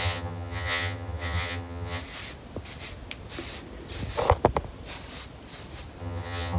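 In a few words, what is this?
hairbrush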